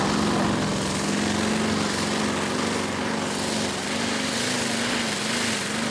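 Modified pulling tractor's engine running flat out under full load while dragging the weight sled. Its pitch holds high and starts to waver slightly about halfway through.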